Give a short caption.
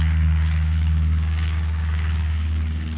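Cessna 150F's Continental O-200 four-cylinder engine and propeller at full takeoff power.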